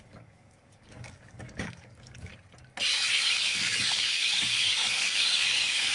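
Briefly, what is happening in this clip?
Kitchen tap running into a sink in long stretches, stopping and starting several times, with a quieter middle stretch of hands working raw chicken wings in a glass bowl: scattered clicks and rubbing.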